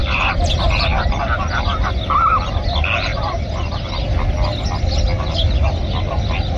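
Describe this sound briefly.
A flock of flamingos calling: many short, overlapping goose-like honks and gabbling notes, over a steady low rumble.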